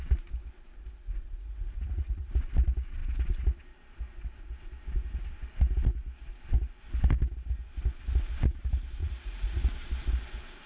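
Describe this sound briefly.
Mountain bike riding fast down dirt singletrack. Wind buffets the microphone in an uneven low rumble.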